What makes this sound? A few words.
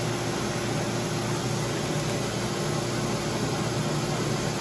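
keys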